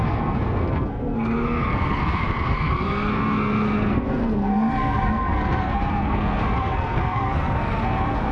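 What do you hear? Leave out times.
Drift car's engine revving hard, rising and falling in pitch, with the tyres squealing steadily as the car slides sideways. The squeal breaks off briefly a few times.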